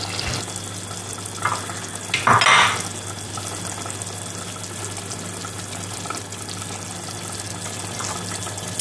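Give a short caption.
Pot of chicken soup simmering on a gas stove: a steady low bubbling hiss over a faint steady hum. A few sharp knocks and clatters break through.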